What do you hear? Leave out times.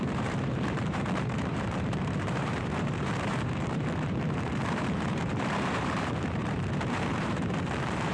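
Jump aircraft engine and door noise heard from inside the cabin, giving way to continuous freefall wind noise buffeting the skydiving camera's microphone.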